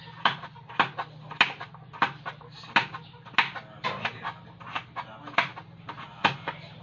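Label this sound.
knife chopping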